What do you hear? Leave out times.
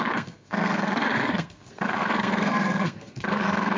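Small Pomeranian-type dog growling in play with a toy in its mouth.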